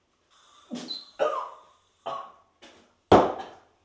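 A man's short wordless vocal sounds, several in a row, the loudest and sharpest about three seconds in.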